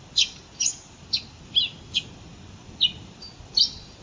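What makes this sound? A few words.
sparrow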